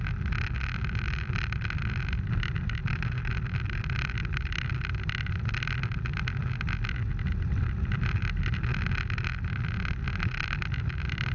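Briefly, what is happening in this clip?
Steady wind buffeting and road rumble on a camera travelling with a bicycle at racing speed, with tyre noise on the asphalt and no changes throughout.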